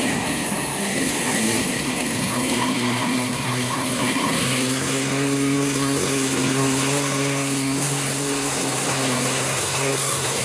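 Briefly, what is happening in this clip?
John Deere diesel pulling tractor running hard at full power, dragging a weight-transfer sled down the track.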